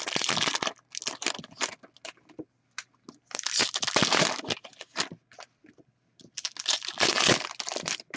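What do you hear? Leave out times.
Trading card packaging being torn open and crinkled by hand.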